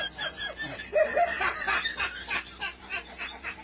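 A man laughing hard, a fast, unbroken run of repeated laughs.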